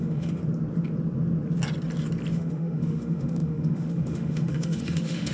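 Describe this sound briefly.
Scattered small clicks and ticks of hands handling a GEPRC CineLog 35 FPV drone's frame, screws, wires and plastic propellers during repair, over a steady low hum.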